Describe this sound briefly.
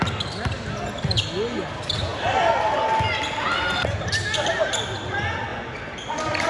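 Live sound of a basketball game in a large gym: a ball bouncing on the hardwood court amid players' and spectators' shouts and chatter, all echoing around the hall.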